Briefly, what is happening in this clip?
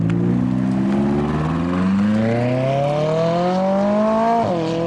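Sports cars accelerating hard away one after another, among them a McLaren and a Lotus Exige: engine notes climb in pitch and drop back at each gear change.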